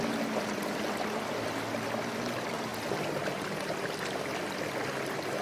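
Water trickling and splashing steadily from the spouts of a tiered stone garden fountain into its basins.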